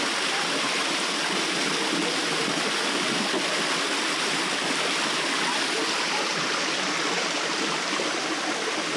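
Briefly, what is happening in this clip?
Small waterfall and creek running over rocks: a steady rush of water.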